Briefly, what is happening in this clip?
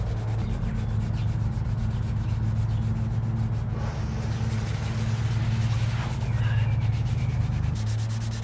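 Hand-sanding a small wooden part: sandpaper rubbing on wood in quick, continuous back-and-forth strokes, with a steady low hum underneath.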